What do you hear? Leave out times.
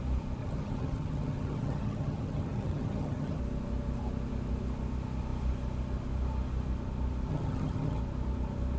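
DB Class 642 Desiro diesel railcar at speed, heard from inside the passenger compartment: a steady low drone and rumble from the engine and the running gear.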